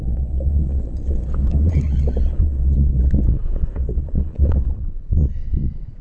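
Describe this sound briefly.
Steady low wind rumble on the microphone over a spinning reel being cranked as a hooked bass is fought to the boat. A few short, sharper rasping noises stand out from the rumble.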